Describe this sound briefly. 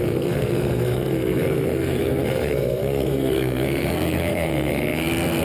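Small pit bike engines running hard and close up. The pitch climbs and drops again and again with throttle and gear changes as the bikes race on a dirt track.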